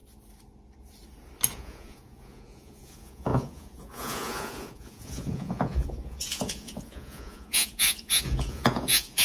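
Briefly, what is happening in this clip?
Gloved hands working the dismantled metal secateurs against a wooden workbench.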